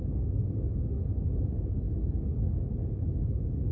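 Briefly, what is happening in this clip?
Cabin noise of an Airbus A320 on its landing roll with the spoilers raised: a loud, steady rumble of engines and wheels on the runway.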